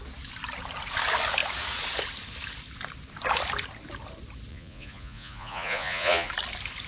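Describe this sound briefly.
Shallow paddy water splashing and sloshing in repeated bursts as a woven bamboo basket is swished and scooped through it by hand.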